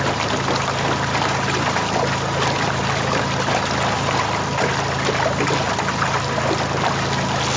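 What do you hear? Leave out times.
Water lapping and trickling against an aluminum boat's hull as it trolls slowly, over a low steady hum, with scattered faint ticks.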